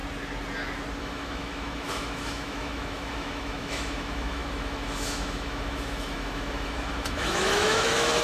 Soundscapes > Indoors
Recorded from my iphone of a toner-based printer at work used to print labels.